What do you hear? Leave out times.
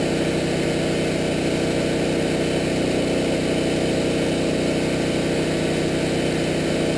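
An engine idling steadily.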